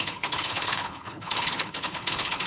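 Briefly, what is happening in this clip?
1988 IBM electric typewriter typing stored text out automatically.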